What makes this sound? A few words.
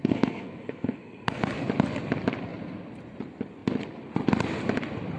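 fireworks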